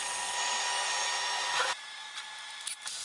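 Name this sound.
welder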